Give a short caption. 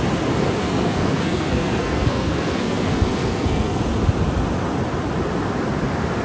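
Ocean surf breaking and washing up a sandy beach.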